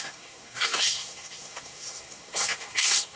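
Scissors snipping through a paper decor transfer sheet: a handful of short, irregular snips with paper rustling between them.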